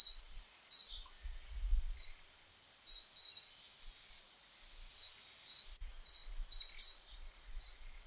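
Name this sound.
monkey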